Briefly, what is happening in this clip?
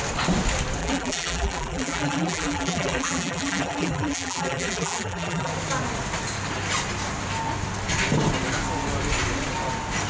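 Assembly-line workroom ambience: a steady low hum with scattered clicks and taps from small parts being handled at the benches, and background voices.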